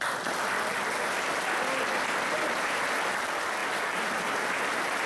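Audience applauding: the clapping breaks out all at once just after the start and keeps up steadily.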